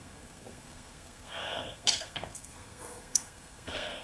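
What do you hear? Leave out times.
Hands handling small metal parts and a hand tool on a motorcycle's top triple clamp.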